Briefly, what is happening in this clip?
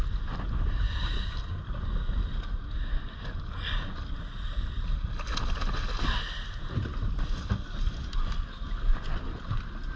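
Wind buffeting the microphone over water sloshing and splashing against a small boat's hull.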